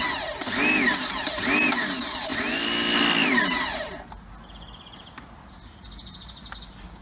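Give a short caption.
Titan electric pressure washer running in surges.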